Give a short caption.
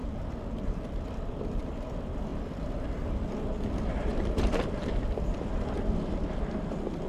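Bicycle rolling along an asphalt trail: a steady rush of tyre and wind noise.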